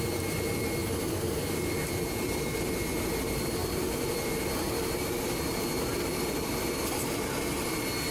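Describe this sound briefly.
Cabin noise of a McDonnell Douglas MD-90 taxiing: its rear-mounted IAE V2500 turbofans idling with a steady high whine over a steady low rumble.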